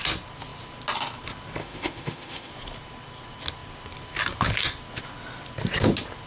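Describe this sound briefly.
Irregular clicks, taps and short scratchy rustles as a craft pick lifts a cut paper halo off a sticky cutting mat and the paper is handled.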